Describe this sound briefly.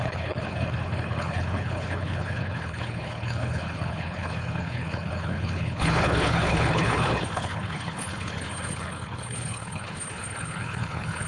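1996 Ford F-350's 7.3 Powerstroke turbo-diesel V8 running steadily at low speed as the truck crawls along an off-road trail.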